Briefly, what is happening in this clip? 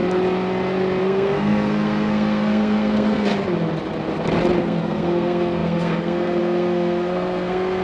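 Rear-wheel-drive folk-race car's engine heard from inside the cabin, revving up and dropping back over and over as it is driven hard through gear changes and corners on a gravel track.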